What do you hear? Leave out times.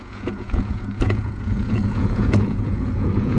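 Steady low rumble of a vehicle in motion, with scattered sharp knocks and rattles.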